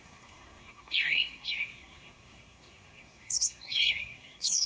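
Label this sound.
bird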